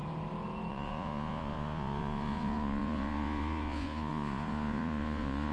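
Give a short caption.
Motorcycle engine heard from on board, pulling away and accelerating, its pitch climbing slowly and steadily as the bike gathers speed.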